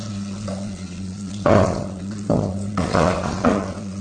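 Wooden spatula scooping thick keema with potatoes out of a pot into a clay bowl: about five short scrapes and knocks, the first about one and a half seconds in, the rest close together in the second half.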